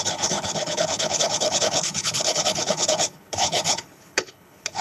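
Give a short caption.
Metal table fork being rubbed by hand with an abrasive block: a steady scraping rub, smoothing the repaired fork.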